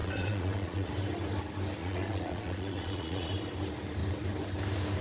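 Steady low hum with a soft hiss over it, and one light click about a third of a second in.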